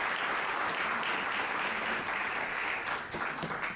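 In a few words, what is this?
applause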